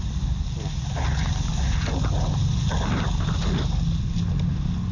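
Wind buffeting the microphone: a heavy, uneven low rumble, with a few faint brief rustles over it.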